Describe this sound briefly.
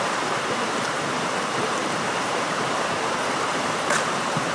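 Shallow river flowing steadily over stones.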